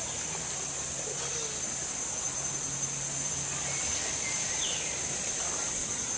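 Steady rush of water pouring over a small stone spillway into a spring-fed pool, with a constant high insect drone over it. A single thump right at the start.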